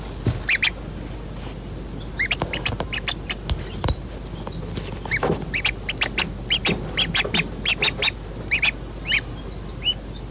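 Ducklings peeping: short high peeps in quick runs, thinning out near the end, with a few soft knocks among them.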